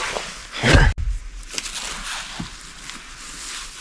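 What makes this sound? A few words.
knocks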